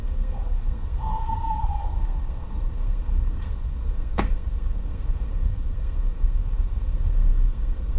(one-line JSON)
{"title": "Recordings in the Garage, Malvern, Worcestershire, UK - AMBIENT + OWLS", "date": "2021-10-06 02:26:00", "description": "2am and the owls are calling again. It seems OK but not perfect.", "latitude": "52.08", "longitude": "-2.33", "altitude": "120", "timezone": "Europe/London"}